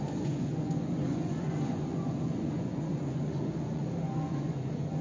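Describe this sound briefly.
Supermarket ambience.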